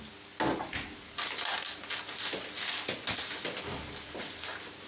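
Folded kraft paper crinkling and rustling as it is handled and pressed flat on a table, with a sharp knock on the tabletop about half a second in and a smaller one a second later.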